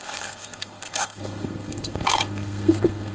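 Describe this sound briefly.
Crackling, crunching kitchen handling sounds: a string of short clicks in several cut sections.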